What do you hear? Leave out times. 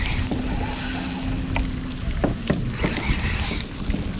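Wind rumbling on the microphone.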